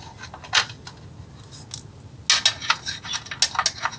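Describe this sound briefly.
Small metallic clicks and scrapes of bolts being undone and a metal motorcycle crankcase guard being handled.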